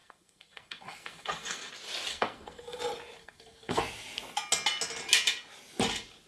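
Hands handling a 3D printer's aluminium frame and wiring: irregular rustling and clicking, a metallic clatter with a brief ringing, and two heavier knocks about three and a half and five and a half seconds in.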